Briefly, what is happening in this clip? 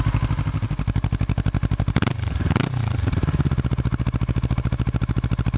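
Kawasaki Vulcan S 650's parallel-twin engine idling through an Arrow Rebel slip-on silencer with a throaty note, blipped to quick revs several times.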